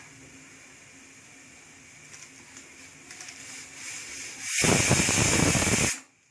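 Stainless steel pressure cooker on the boil, hissing softly with faint sputtering, then whistling: a loud blast of escaping steam for over a second that cuts off suddenly. The whistle marks the built-up pressure and counts toward the two whistles of cooking time.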